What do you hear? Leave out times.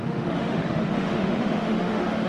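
Several racing mini bikes' small single-cylinder four-stroke engines running hard around a dirt track.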